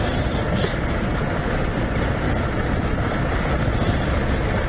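Dual-sport motorcycle riding a rough dirt trail: steady engine noise mixed with wind and trail noise.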